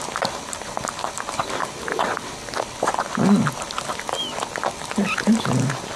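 Newborn Maltese puppies nursing: irregular small wet suckling clicks, with a few soft low grunts and a faint brief squeak.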